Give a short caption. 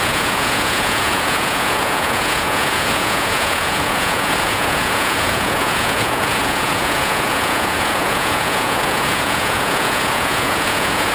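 Loud, steady rushing wind noise on a GoPro's microphone as it rides on a Hobbyking Bixler RC model plane in flight.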